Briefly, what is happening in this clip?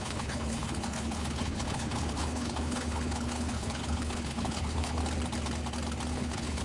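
Fuel altered drag car's nitro-burning injected V8 idling through open headers: a steady, loud cackle.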